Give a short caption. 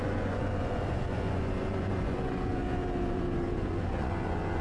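Kawasaki Z250 motorcycle's parallel-twin engine running under way, heard from the rider's camera with wind rushing over the microphone.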